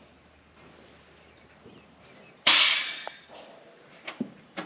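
Equipment being handled on a steel railcar loading platform: one sudden loud clank about two and a half seconds in that tails off over about a second, then a few light clicks and taps near the end.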